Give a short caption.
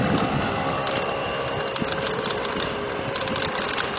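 A motor vehicle driving over brick cobblestone paving: its engine runs throughout, mixed with a continuous rattle and many small knocks from the rough stones.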